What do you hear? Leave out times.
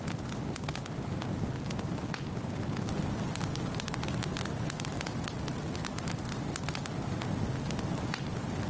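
Fire crackling: a steady rush of flames with frequent, irregular sharp pops and snaps.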